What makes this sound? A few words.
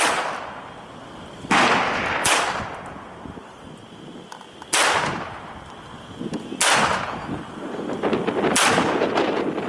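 pistol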